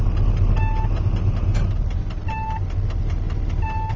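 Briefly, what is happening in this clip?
Heard from inside the driver's cab, a BB 67000-family diesel locomotive's engine runs steadily with a deep rumble during shunting.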